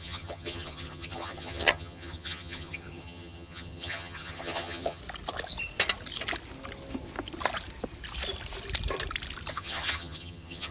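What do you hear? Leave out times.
Hands groping through the muddy water and grass of a shallow rice field drain for fish.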